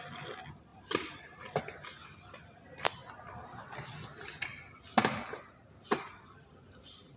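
Sporadic sharp clicks and knocks, irregularly spaced, about six in all and loudest a little past the middle, over a faint background murmur.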